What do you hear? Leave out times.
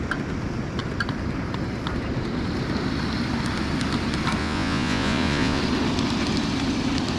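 Ride-on miniature scale train rolling past on its track.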